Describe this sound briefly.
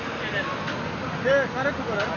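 Steady outdoor background noise.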